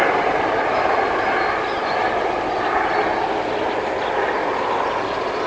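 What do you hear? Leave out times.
Airbus EC135 helicopter passing overhead and moving away, its sound fading steadily.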